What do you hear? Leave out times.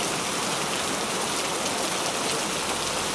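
Steady rain: an even hiss with a light patter of drops.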